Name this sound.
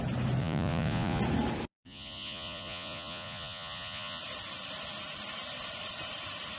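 air hose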